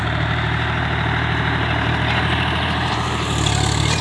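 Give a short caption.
John Deere 5103's three-cylinder diesel engine running steadily under load as it pulls and drives a round baler through loose straw, with the baler's machinery running alongside.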